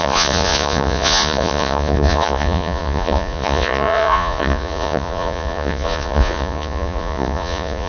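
Body-worn camera rubbing and knocking against clothing as the officer moves, over the steady low hum of a running patrol car. About three and a half seconds in, a brief pitched tone sounds for about half a second.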